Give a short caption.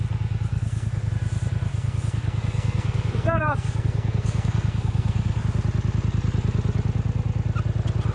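ATV (quad bike) engine running steadily at idle, a low even drone with no revving.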